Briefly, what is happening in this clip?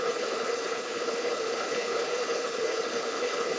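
Stick-welding arc hissing steadily with a steady hum underneath, as a 3/32-inch 7018 low-hydrogen rod is run along the ground-out crack in a cast iron boat exhaust manifold.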